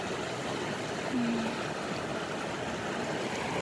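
Steady rush of shallow river water running over stones. About a second in there is a short voice-like sound.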